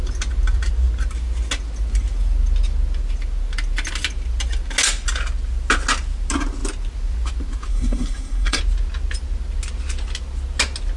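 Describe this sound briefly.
Small tools and parts being handled in a workshop, giving scattered light clicks and clinks over a steady low hum.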